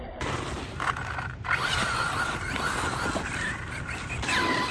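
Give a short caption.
Losi Baja Rey 2.0 RC desert truck driving hard over gravel and grass: a high electric motor whine that rises and falls, over the steady noise of tyres crunching and scraping across the ground.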